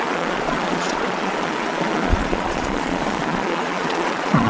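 Shallow mountain stream running over rocks and stones: a steady rush of flowing water.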